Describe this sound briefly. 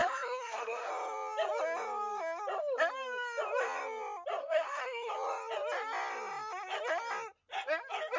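Two huskies vocalizing back and forth in a near-continuous string of short, wavering howls that slide up and down in pitch, the two dogs at times calling at once.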